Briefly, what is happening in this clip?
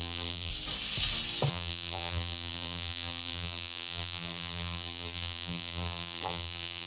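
Soya chunks and spring onions frying in oil in a non-stick pan.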